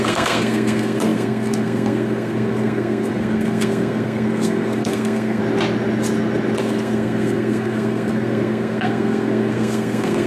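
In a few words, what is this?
playing cards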